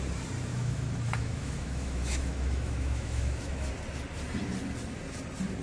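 Paint roller spreading floor paint over rough concrete, a soft rasping rub, with a couple of sharp clicks in the first half. A low rumble underneath stops about four seconds in.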